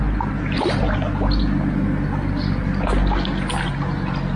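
Water splashing as a hooked Prussian carp is played in at the surface, with two sharper splashes about one and three seconds in, over a steady low drone.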